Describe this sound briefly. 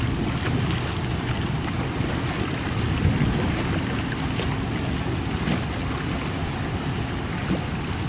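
Wind on the microphone and water washing at the waterline, under a low steady drone from a passing car ferry.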